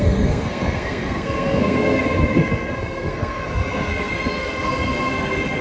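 Great Western Railway Hitachi intercity train (Class 80x IET) passing close along the platform: steady rumble of wheels on rail with a steady whine running through it.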